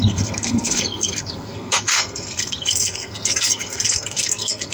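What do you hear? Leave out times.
Hands handling small installation hardware and packaging: irregular clicks, light rattles and rustling.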